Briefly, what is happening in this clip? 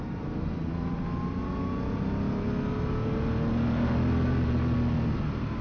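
Air-cooled, naturally aspirated 3.2-litre flat-six of a 1986 Porsche 911 Carrera 3.2 under way, its pitch rising and falling several times as it accelerates and eases off.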